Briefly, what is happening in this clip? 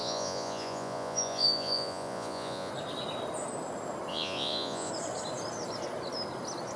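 Small birds chirping and twittering in short, high calls scattered throughout, over a steady rushing background noise.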